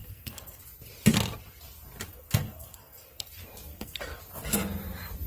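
Handling noise as loose wires and a ribbon cable are moved about and laid down by hand: three short knocks, the first, about half a second in, the loudest, with soft rustling between.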